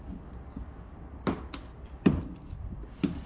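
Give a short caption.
Plastic pry tool working the stock rear diffuser and bumper clips of an Audi S4 loose: irregular sharp plastic clicks and knocks, about five loud ones among fainter ticks.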